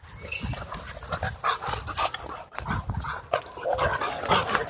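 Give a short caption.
Several dogs wrestling in rough play.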